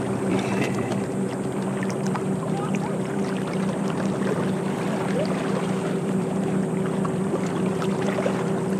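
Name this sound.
boat motor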